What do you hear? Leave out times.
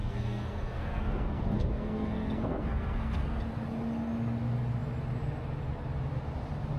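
Freeway traffic going past steadily, with a heavy truck's engine running close by, its low hum rising and falling a little.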